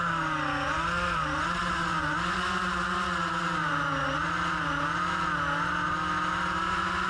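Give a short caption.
Quanum Trifecta tricopter's three brushless motors and propellers whining steadily as it flies.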